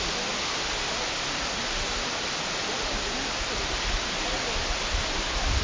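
Waterfall, many thin streams spilling over a mossy rock face into a pool, making a steady rush of water. A few low rumbles come near the end.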